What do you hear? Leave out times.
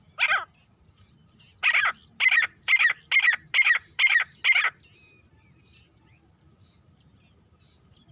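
Female grey francolin calling: one loud call.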